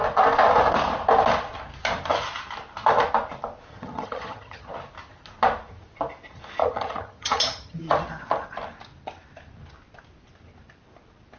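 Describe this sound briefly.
Dog sniffing in quick, noisy bursts at a row of small glass jars with metal lids set in a plastic board, with short clinks and knocks as its nose bumps the jars.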